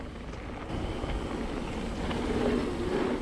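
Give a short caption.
Mountain bike rolling down a dirt trail.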